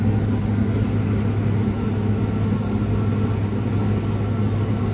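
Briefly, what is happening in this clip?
A steady low mechanical hum that does not change.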